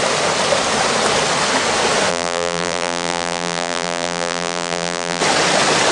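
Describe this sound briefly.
Shallow rocky stream rushing and splashing over stones, a steady hiss of water that grows gradually louder as it is approached.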